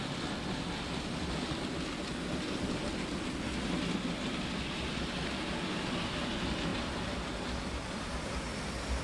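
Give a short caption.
A model locomotive running on its track: the steady, unbroken noise of its electric motor and wheels on the rails.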